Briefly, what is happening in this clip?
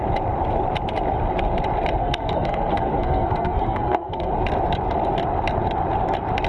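Bicycle riding along, picked up by a bike-mounted action camera: a steady rush of wind and tyre noise with constant fine rattling clicks.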